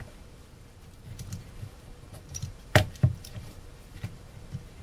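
Manual caulking gun being squeezed to push out silicone, its trigger and plunger clicking: a sharp click about three seconds in with a second just after, then a few more about five seconds in.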